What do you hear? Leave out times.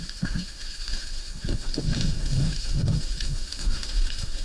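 Water crackling and clicking around a spearfisher's camera.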